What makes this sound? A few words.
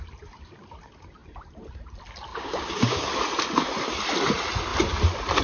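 pool water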